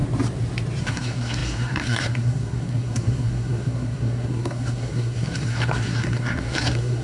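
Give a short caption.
Small football stickers being peeled off their sheet and pressed onto a paper wall calendar: soft paper rustling.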